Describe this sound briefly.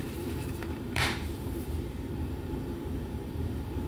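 Plastic DVD keep case clicking open.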